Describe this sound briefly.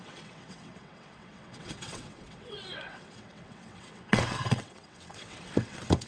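Hammer driving a steel chisel into a sandstone slab.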